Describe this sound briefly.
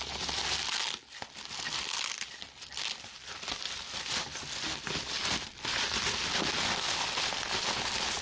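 Pink anti-static bubble wrap crinkling and crackling as it is handled and pulled open.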